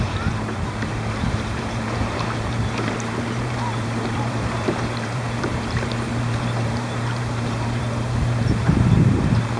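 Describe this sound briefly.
Steady low hum of a boat's motor over rushing water and wind on the microphone.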